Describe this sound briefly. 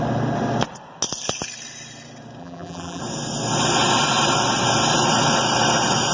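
Brazing torch flame burning with a steady, even rushing noise as it heats the liquid-line filter drier's brazed joints to unsweat them.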